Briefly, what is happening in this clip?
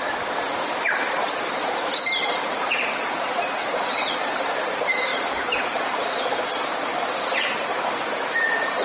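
Birds chirping with many short, scattered calls over a steady background noise.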